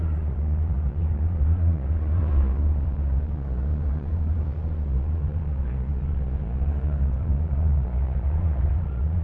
Jacksons Ln, Scarborough, UK - olivers mount road racing 2021 ...
bob smith spring cup ... twins group B practice ... luhd pm-01 mics to zoom h5 ...